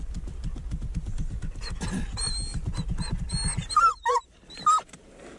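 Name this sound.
dog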